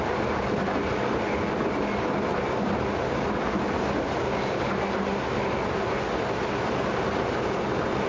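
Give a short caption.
Tram running along street track, heard from inside the front cab: steady rolling noise of wheels on rail with a low, steady motor hum.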